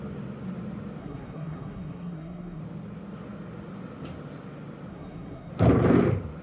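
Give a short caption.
ASUS X543UA laptop's cooling fan running with a steady whir and faint hum, the jet-engine sound of a laptop that is broken down.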